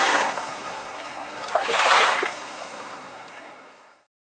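Waves washing in: two swells of rushing water about two seconds apart, then the sound fades away a little over four seconds in.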